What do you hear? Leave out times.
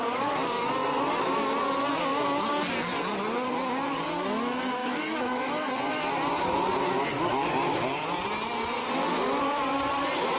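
Several 1:5-scale petrol RC race cars' small two-stroke engines revving up and down together, their high whines overlapping and shifting pitch as the cars accelerate and brake through the corners.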